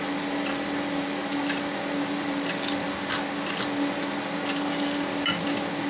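A metal spoon clinking and scraping against a stainless-steel saucepan while scooping thick sugar glaze, with one sharper clink about five seconds in, over a steady low hum.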